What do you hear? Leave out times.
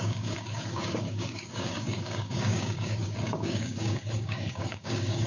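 Choy sum stir-frying in hot oil in a wok: a loud, steady sizzle, with frequent short taps and scrapes of a utensil against the pan.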